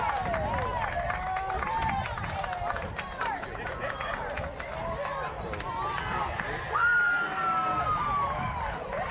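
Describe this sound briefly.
Many overlapping voices shouting and calling out across a softball field, with a steady low rumble underneath.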